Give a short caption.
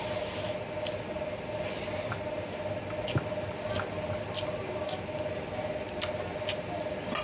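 Close-up eating sounds: fingers mixing rice and prawn curry on a steel plate and wet chewing and lip smacking, a stream of small clicks and squishes. A steady hum runs underneath.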